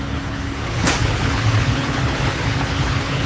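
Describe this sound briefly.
Steady low hum and rumble of background noise.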